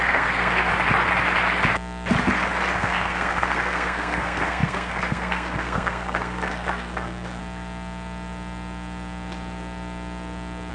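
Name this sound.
applause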